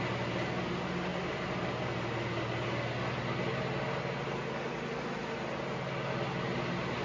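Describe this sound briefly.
The 17 hp two-cylinder Kawasaki gasoline engine of a 1999 John Deere LX277 lawn tractor running steadily at high throttle while the tractor drives.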